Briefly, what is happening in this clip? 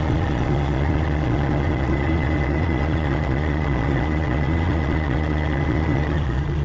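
Freightliner Classic XL semi truck's Detroit Diesel 12.7 engine running at low revs during slow maneuvering.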